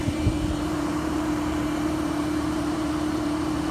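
130-ton plastic injection molding machine running steadily with its mold clamped shut: an even hum carrying one constant tone.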